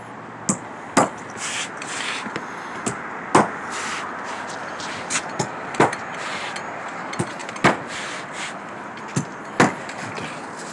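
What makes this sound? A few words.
knocks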